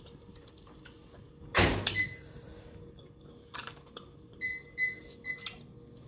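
Close-up mouth sounds of eating seafood boil: chewing and sucking sauce off the food, with scattered wet clicks and one loud, brief mouth sound about one and a half seconds in. Several short high-pitched beeps sound, mostly between four and a half and five and a half seconds in.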